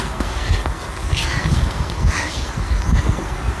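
Irregular low rumble with soft thumps on an outdoor phone microphone.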